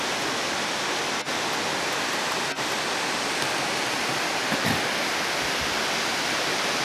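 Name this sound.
waterfall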